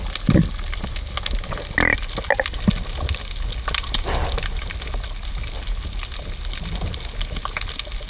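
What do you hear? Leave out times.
Underwater sound of scuba diving: a low steady underwater rumble broken by sporadic short gurgling bursts of exhaled regulator bubbles.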